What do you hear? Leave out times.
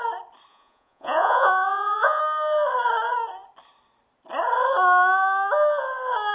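A dog howling.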